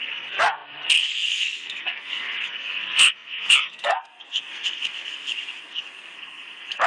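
A dog rolling on her back in grass makes short vocal sounds, a handful of brief yips and grunts spread through, over a steady high-pitched hiss.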